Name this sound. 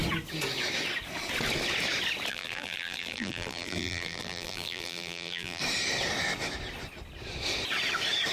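chick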